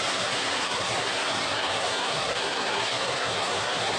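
Steady rushing of a small waterfall and a rocky moorland stream cascading through a gorge.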